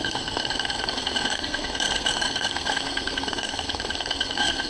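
Toy live-steam crane's small steam engine running, driving its winch gearing to haul up a bundle of sticks: a steady high whine with rapid ticking.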